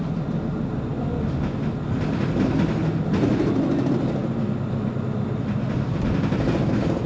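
Mercedes-Benz Citaro C2 city bus engine idling with a steady low hum while the bus stands at a stop, swelling slightly a few seconds in.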